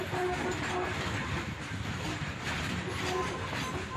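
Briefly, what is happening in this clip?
Freight train of covered goods wagons rolling past at close range: a steady rumble with the clickety-clack of wheels running over rail joints.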